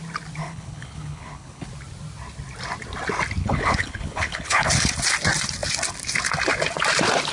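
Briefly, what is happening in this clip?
A white high-content wolfdog making wet licking and lapping mouth sounds in several short bouts of quick, irregular clicks.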